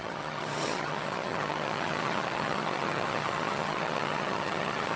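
Steady road-vehicle and traffic noise with a low engine hum, a little louder from about a second in, and a short hiss just before.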